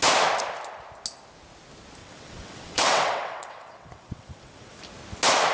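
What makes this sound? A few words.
pistol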